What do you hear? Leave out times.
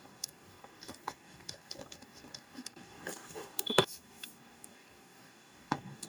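Scattered small clicks and taps, with several louder knocks, of hand work on a double-pole main breaker: red and black supply cables being fitted into its terminals.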